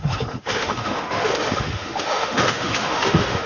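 Sea water splashing and sloshing against a small fishing boat, with scattered short splashes.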